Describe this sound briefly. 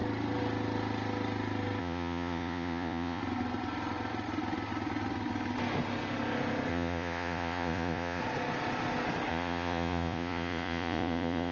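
Yamaha Serow 250's air-cooled single-cylinder four-stroke engine running steadily under way.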